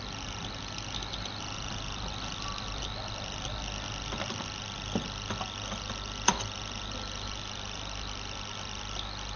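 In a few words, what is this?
mouse click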